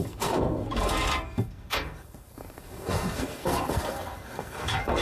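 Metal clanks, knocks and rattles as a stainless steel folding table is pulled from its ceiling rack inside a steel truck-bed cap, about half a dozen separate bangs with a sharp click about two seconds in.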